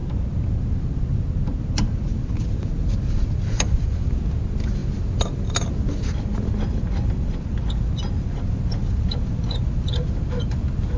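Light metallic clicks of a ratchet and 5 mm hex socket being seated on and turning the pad pin of a Nissin front brake caliper: a few single clicks, then a quicker run of small ticks near the end, over a steady low rumble.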